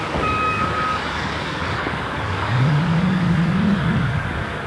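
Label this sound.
reversing alarm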